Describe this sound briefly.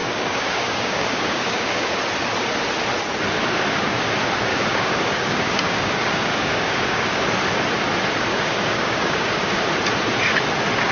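Waterfall's falling water rushing steadily, a dense, even hiss that barely changes.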